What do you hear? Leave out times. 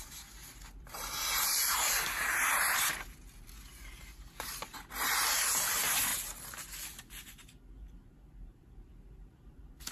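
MIL-TAC CS-1 fixed-blade knife, its S30V stainless blade never sharpened or stropped in seven years, slicing through a sheet of paper.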